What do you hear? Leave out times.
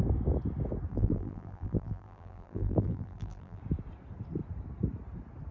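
Wind buffeting the microphone in uneven gusts, mixed with knocks from handling the camera.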